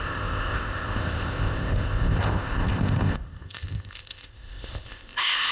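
Strong wind gusting against the open tent and the microphone, a rumbling buffeting with rising and falling swells. It stops abruptly about three seconds in, leaving quiet small rustles and clicks.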